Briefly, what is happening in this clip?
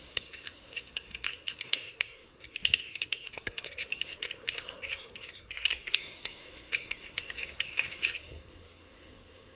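Metal parts of a rusty block plane clicking, clinking and scraping against each other as it is handled and taken apart by hand: the lever cap and blade come off the cast-iron body.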